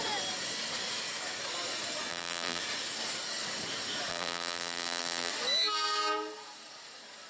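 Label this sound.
train horn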